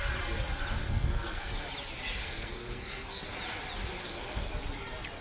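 Open-air ambience with a few birds chirping in short, falling calls through the middle, over an uneven low rumble. A single sharp click comes near the end.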